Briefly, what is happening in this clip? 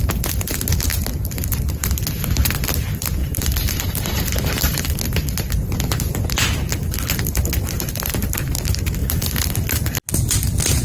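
Wood campfire crackling and popping, with sharp snaps throughout.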